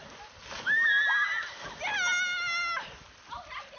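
Girls shrieking as they leap into a swimming hole: two long, very high-pitched held shrieks, one about a second in and another from about two seconds to three, over water splashing.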